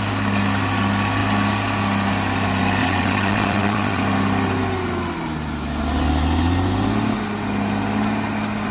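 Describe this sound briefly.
CAT D6R XL bulldozer's diesel engine working under load.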